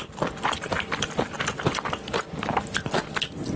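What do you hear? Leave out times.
Close-miked wet chewing and biting of spicy stir-fried pork gopchang (intestines) with chewy Chinese glass noodles and rice cakes: rapid squelching, smacking clicks.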